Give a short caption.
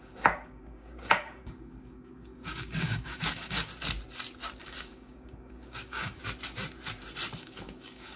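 Chef's knife chopping zucchini on a wooden cutting board.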